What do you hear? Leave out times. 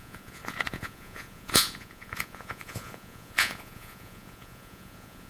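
Safety of a Daisy 880 air rifle being pushed between safe and fire.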